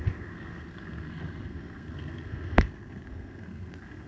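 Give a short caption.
Muffled low rumble picked up by an underwater camera in a creek.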